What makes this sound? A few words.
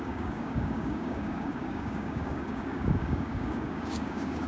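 pencil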